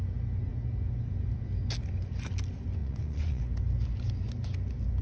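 Steady low background hum, with several brief rustles and taps as a hand handles and pats a stack of woven placemats.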